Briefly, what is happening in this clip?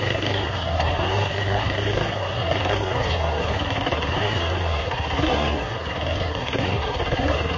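Dirt bike engine running close up from a camera on the bike, the throttle rising and easing as it rides, with a few brief dips where it backs off.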